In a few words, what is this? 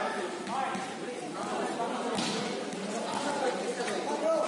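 whistle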